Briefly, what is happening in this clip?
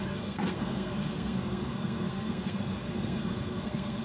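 Hands working sphagnum moss and bark chips on a plastic mounting board.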